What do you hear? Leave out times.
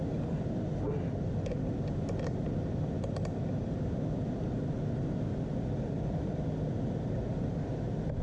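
Ducati 1199 Panigale's V-twin engine idling steadily, with no revs or changes in pitch.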